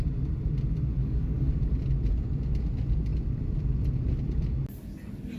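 Steady low rumble of road and engine noise heard inside a moving car's cabin. About four and a half seconds in it cuts to the quieter running hum of a train carriage.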